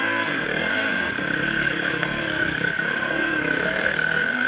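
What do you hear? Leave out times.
Dirt bike engine running and revving up and down over a rough trail.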